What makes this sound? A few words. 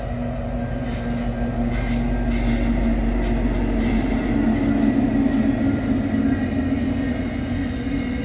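freight train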